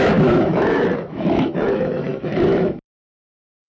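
Lion roaring: one long, rough roar that swells and dips several times and cuts off about three seconds in.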